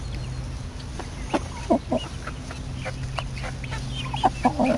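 Domestic hens clucking in short, scattered calls while being hand-fed, several calls overlapping near the end.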